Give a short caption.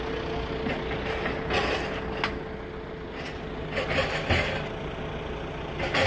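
Bobcat skid-steer loader's engine running steadily, its pitch shifting a few times as it works. Scattered sharp bangs and clatters of demolition debris are grabbed and dropped by the grapple.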